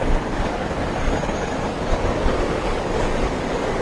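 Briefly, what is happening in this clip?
Shallow rocky stream running steadily over stones.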